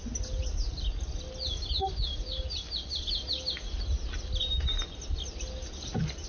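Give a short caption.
Birds chirping.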